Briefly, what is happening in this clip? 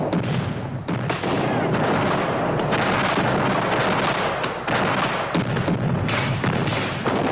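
Battle-scene gunfire.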